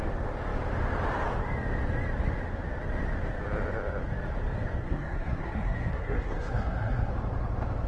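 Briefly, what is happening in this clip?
Indian FTR1200's V-twin engine running as the motorcycle is ridden and slowed to turn off the road.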